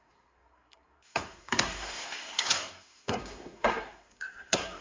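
About a second of near quiet, then a run of loud knocks and thuds, each trailing off into a rustling noise.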